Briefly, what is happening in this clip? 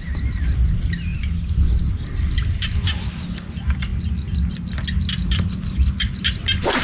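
Birds chirping over a steady low wind rumble on the microphone.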